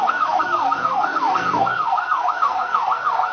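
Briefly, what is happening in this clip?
Emergency vehicle siren in a fast yelp.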